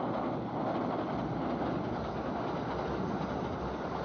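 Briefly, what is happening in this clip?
Kintetsu 80000-series Hinotori limited express electric train running. It first comes out of a tunnel and through a station, growing louder.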